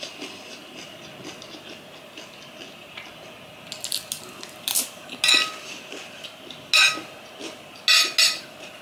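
Metal spoon and fork clinking and scraping against a ceramic plate of rice: soft mouth sounds of chewing at first, then a handful of sharp, ringing clinks in the second half.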